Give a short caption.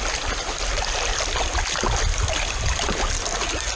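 Wind rumbling on the camera microphone over small waves lapping against shoreline rocks, with scattered faint ticks and clicks.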